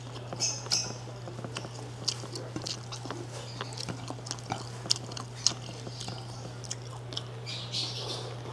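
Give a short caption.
Close-miked chewing of a mouthful of rice and sautéed bamboo shoots, with many short, sharp mouth clicks and wet smacks throughout.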